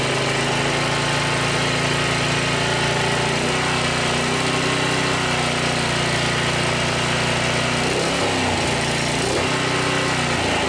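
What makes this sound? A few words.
lawnmower engine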